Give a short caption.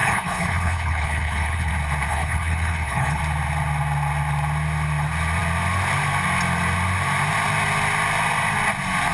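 Pro Stock dirt-track race car's engine at racing speed, heard from a camera mounted on the car.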